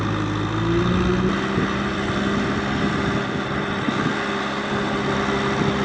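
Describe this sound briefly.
Kubota M6040SU tractor's four-cylinder diesel engine running steadily under load while it tills the field.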